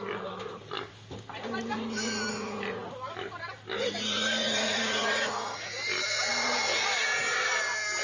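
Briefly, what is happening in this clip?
A pig squealing loudly and repeatedly as men hold it down in a rope net, with people's voices shouting over it.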